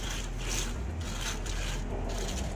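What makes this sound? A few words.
aluminium foil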